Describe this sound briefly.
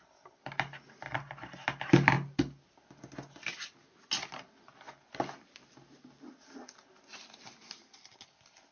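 Plastic wrapping and box packaging crinkling and rustling as a phone is lifted out and handled, with scattered sharp clicks and knocks.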